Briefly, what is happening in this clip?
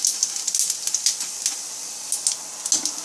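Macaroni deep-frying in hot oil, sizzling with a high hiss that fades as the pieces are lifted out, while a metal ladle clinks and scrapes against the pan and a wire-mesh strainer.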